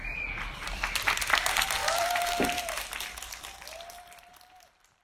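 Small audience applauding after a piano piece, with a few voices calling out over the clapping. The applause swells about half a second in, then fades away to nothing shortly before the end.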